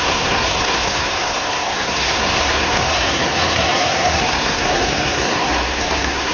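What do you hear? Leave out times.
Vauxhall Insignia's Ecotec engine idling steadily, heard close up with the bonnet open.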